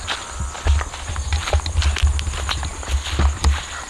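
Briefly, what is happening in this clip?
Footsteps of someone walking on a grassy dirt path, with uneven dull low thumps and scattered light clicks.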